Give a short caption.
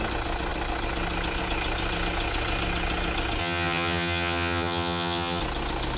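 Volkswagen car's engine idling steadily, a constant low drone.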